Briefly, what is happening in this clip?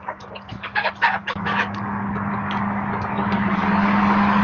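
Backyard chickens clucking.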